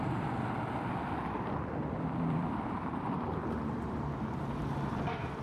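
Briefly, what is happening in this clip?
An Iveco articulated diesel-hybrid city bus and a van driving past: a steady engine hum under a wash of tyre and road noise.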